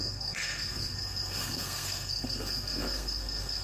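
Crickets chirping in a steady, evenly pulsing high trill, with one sharp click about half a second in.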